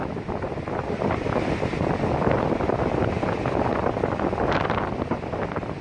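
Strong wind buffeting the microphone over the rush of breaking surf, with a louder burst about four and a half seconds in.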